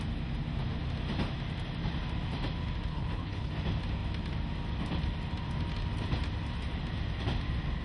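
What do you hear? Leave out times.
Inside a KiHa 40 diesel railcar on the move: the diesel engine's low drone with the wheels clicking over rail joints.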